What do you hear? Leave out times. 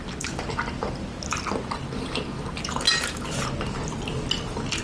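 Close-up wet eating sounds: chewing and mouth smacks while eating curry-soaked rice by hand, with small clicks of bamboo satay skewers against a ceramic plate.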